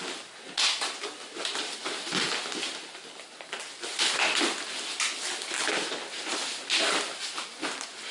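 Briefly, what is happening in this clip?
Bodies, hands and bare feet thumping and scuffling on foam grappling mats as two men wrestle, with irregular knocks.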